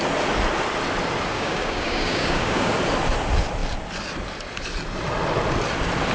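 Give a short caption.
Surf washing on the beach, the noise swelling and easing in slow waves.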